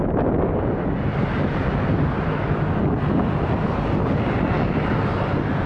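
Steady wind noise buffeting the microphone, with the drone of a small twin-engine turboprop airliner approaching to land.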